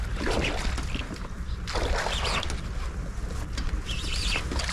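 Wind rumbling on the microphone, with a few short, irregular rustling noises over it.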